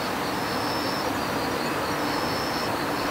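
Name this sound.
insect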